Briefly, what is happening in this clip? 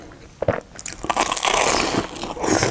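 Close-up eating sounds.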